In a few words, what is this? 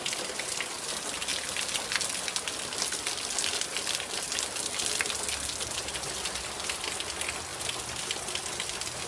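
rain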